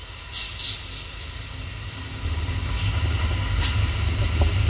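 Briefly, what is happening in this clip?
Steam express locomotive 18 201 and its coaches running close past out of a tunnel.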